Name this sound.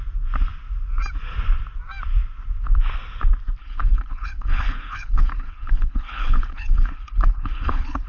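goose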